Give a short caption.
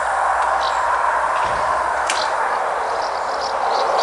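Outdoor ambience.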